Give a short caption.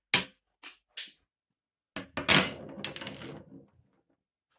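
Cressi SL 55 speargun being handled: a run of sharp clicks and knocks.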